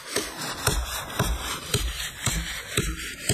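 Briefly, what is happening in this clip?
Hand axe chopping and trimming a wooden pole.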